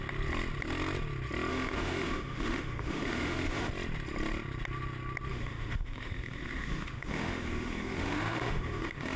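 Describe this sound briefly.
Pit bike's small single-cylinder four-stroke engine revving up and down over and over as it is ridden hard on a rough dirt trail, with sharp knocks and rattling from the bike over bumps, heard through a handlebar-mounted camera.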